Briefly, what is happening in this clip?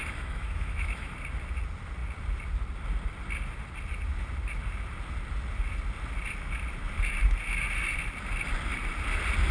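Wind buffeting the microphone of a camera carried by a skier moving downhill, a gusting low rumble, over the hiss of skis sliding on packed snow that swells now and then.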